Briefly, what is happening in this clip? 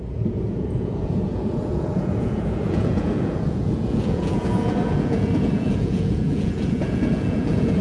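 ČD class 471 CityElefant double-deck electric unit passing close by at a level crossing: a steady rumble of wheels on the track with scattered clicks over the rail joints.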